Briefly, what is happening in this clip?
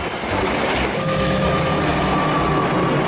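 Passenger train running close past, a loud steady rush of steel wheels on the rails that holds without a break.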